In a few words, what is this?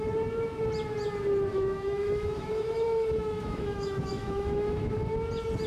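tornado siren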